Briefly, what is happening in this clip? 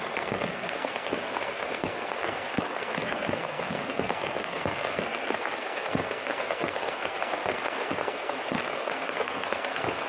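Heavy rain falling on banana leaves: a steady hiss thick with sharp pattering drops, even throughout.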